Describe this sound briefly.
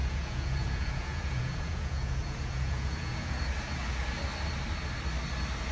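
Cab noise of the Union Pacific Big Boy No. 4014, a 4-8-8-4 articulated steam locomotive, moving off slowly.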